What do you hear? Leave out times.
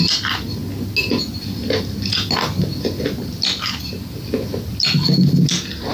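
Metal spoon clinking and scraping against a bowl in many short, sharp clicks, with close-up chewing of noodles.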